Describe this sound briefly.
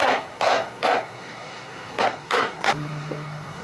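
A hammer knocking on the recoil starter (pull) cover of a Polaris 400 engine to break it free of the crankcase.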